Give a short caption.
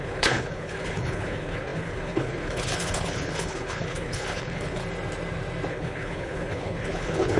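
Light clicks and taps as cookies and a plastic container are handled and set down on a ceramic plate, over a steady mechanical hum.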